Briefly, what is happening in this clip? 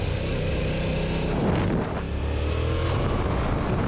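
Yamaha MT-07's parallel-twin engine revving under hard acceleration.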